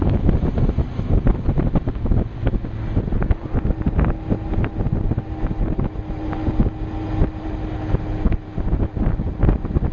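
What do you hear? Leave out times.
Wind buffeting a helmet-mounted microphone over the note of a Suzuki GSX-R 1000's inline-four engine at a moderate, steady road speed.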